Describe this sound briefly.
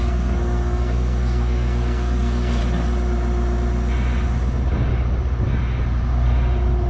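Cat 301.7 CR mini excavator's diesel engine running steadily while digging, heard from the operator's seat, with a whine that comes and goes as the controls are worked and occasional knocks from the bucket in the ground.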